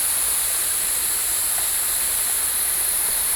Tianmu, Shilin District - Hiking trails
walking in the Hiking trails, The sound of water, Cicadas, Frogs, Sony PCM D50 + Soundman OKM II
新北市 (New Taipei City), 中華民國, 23 June 2012